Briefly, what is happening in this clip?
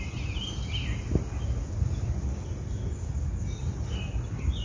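Outdoor park ambience: a low rumble of wind on the microphone.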